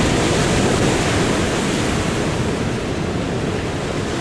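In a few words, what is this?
ocean waves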